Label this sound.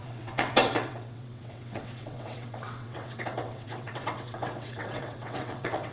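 ratchet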